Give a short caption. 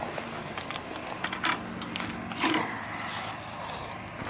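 Handling noise from a handheld camera rubbing against a shirt: rustling.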